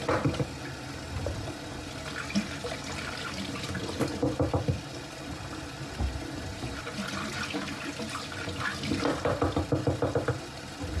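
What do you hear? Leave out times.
Tap water running into a kitchen sink while pointed pepper halves are rinsed clean of their last seeds. Several bursts of quick knocks come from the peppers being handled.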